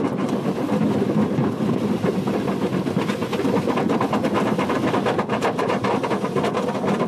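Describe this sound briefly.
Belanger tunnel car wash working over a car: a steady wash of water and machinery, with many quick knocks and rattles throughout.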